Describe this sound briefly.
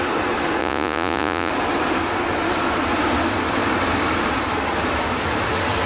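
DB Class 143 electric locomotive hauling a double-deck regional train past: a steady rush of wheels on rail with a low rumble.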